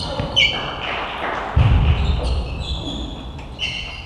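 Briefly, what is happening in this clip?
Table tennis ball clicking off the rackets and table in a serve and rally, with a few heavier low thuds of the players' footwork.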